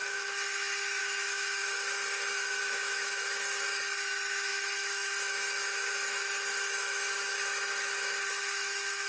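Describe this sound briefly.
Mini mill's spindle motor running with a steady whine while a small drill is fed into a cast iron cylinder.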